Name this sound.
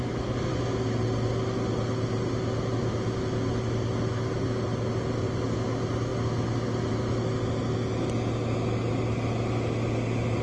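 road paver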